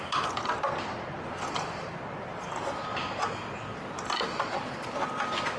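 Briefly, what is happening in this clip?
Scattered clicks, taps and short scrapes of hands handling plastic parts at a riding mower engine's oil fill during an oil change, irregular and sharp.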